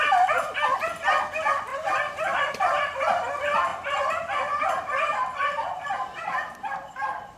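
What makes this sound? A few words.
beagle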